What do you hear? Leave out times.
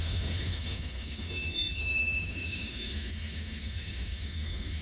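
Loaded freight cars of a slow-moving train rolling past, with a steady low rumble and high-pitched wheel and brake squeal. The uploader jokes that the brakes sound as if they were left on.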